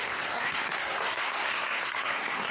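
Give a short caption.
Audience applauding.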